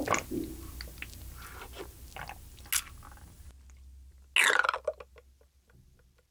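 Close-miked mouth sounds of someone sipping chocolate milk through a plastic straw from a small carton: scattered small wet clicks and swallows, then one louder slurp about four and a half seconds in, followed by a few faint clicks.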